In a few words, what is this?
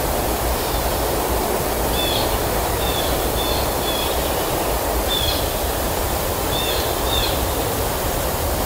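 bird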